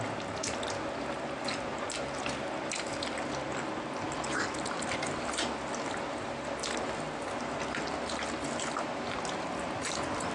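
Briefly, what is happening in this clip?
Close-up eating sounds of two people eating pork leg in sauce with their hands: chewing and many short, wet, sticky clicks scattered throughout.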